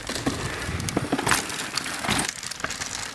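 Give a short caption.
Downhill mountain bikes ridden over a rocky trail: tyres crunching and clattering over stones and gravel, with the bikes rattling. It makes a dense crackle of clicks and knocks that swells and fades as riders come past.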